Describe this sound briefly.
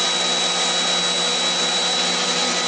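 Vacuum cleaner motor running loudly with a steady high whine.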